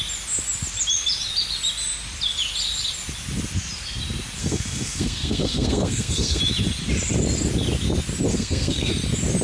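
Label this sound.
birds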